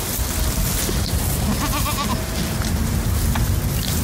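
A goat bleats once about two seconds in: a short, quavering bleat lasting about half a second.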